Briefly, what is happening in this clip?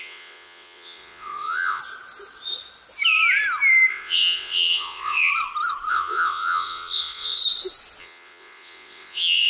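Birdsong: several birds chirping and trilling in high, quick phrases.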